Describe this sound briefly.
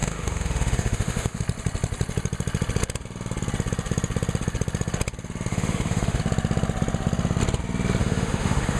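Ryobi gas pressure washer's Honda GCV190 engine running fast and steady.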